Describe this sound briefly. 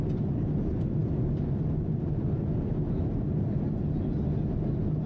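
Steady low rumble inside a Boeing 787 airliner cabin, the engines and air conditioning running without change.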